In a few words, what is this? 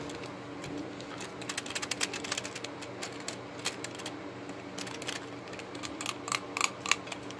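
toy truck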